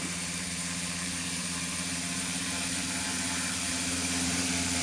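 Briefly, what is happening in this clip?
Quadcopter brushless (BLDC) motors and propellers driving a fibreglass canoe as an air-propeller boat, running at a steady speed: a steady hum with an airy whir, growing gradually louder as the boat comes closer.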